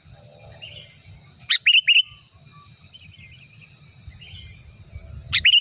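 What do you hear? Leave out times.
Sooty-headed bulbul (kutilang) calling loudly in short, sharp notes.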